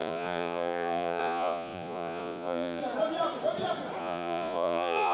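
Several people talking and calling out at once, a jumble of overlapping voices around a football pitch during play.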